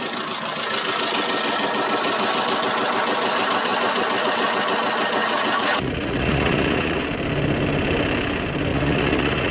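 A running car engine with a loud, fast mechanical clatter. About six seconds in, the sound changes to a deeper rumble with a steady low hum.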